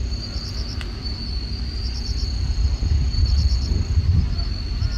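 Insects singing: a steady high buzz with bursts of rapid pulsed chirps every second or two, over a low rumble.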